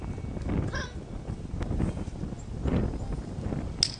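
Wind rumbling on the microphone, with a brief faint high-pitched call about a second in and another faint one near three seconds.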